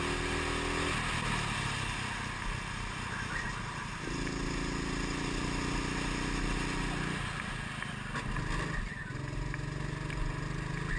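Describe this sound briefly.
Go-kart engine heard from an onboard camera on the kart, its pitch climbing steadily as it accelerates along the straights and dropping off abruptly several times as the driver lifts off for corners.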